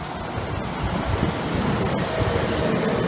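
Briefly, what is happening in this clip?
Seibu 20000-series electric train approaching and passing close by.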